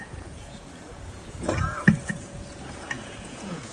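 Hushed outdoor crowd during a silent prayer: faint background ambience with a click at the start and a brief, faint voice-like call about two seconds in.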